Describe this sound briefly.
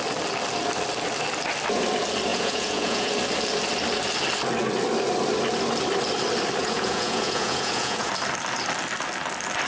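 Many glass marbles rolling and clattering down wooden marble-run tracks and through corrugated plastic pop tubes.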